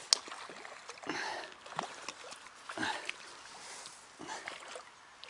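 Scattered soft splashes, clicks and rustling as a landing net is worked through reeds into the river to scoop up a hooked trout.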